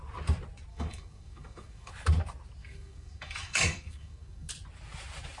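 Handling noises of a PCP air rifle being lifted and readied on a shooting bench: a few scattered knocks and clicks, the loudest a dull thump about two and a half seconds in and a sharp click just over a second later.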